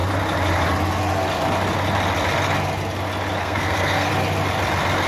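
Mercedes-Benz Actros truck's diesel engine running, a loud, steady low drone.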